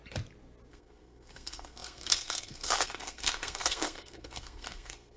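Foil wrapper of a trading-card pack crinkling as it is torn open by hand: a dense run of crackling for about three seconds in the middle, dying away near the end.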